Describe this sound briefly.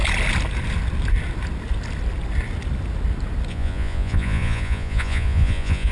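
Sea water sloshing and splashing around a kiteboarder floating beside his collapsed kite, with a few sharp knocks as he handles the lines and gear.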